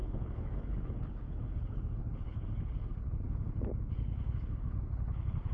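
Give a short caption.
Honda Rebel 1100's parallel-twin engine running steadily at low speed as the motorcycle slows to park.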